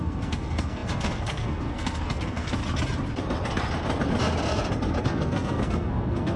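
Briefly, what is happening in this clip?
Narrow-gauge (750 mm) passenger wagon rolling along the track: a steady rumble thick with rattling and knocking from the wheels on the rails.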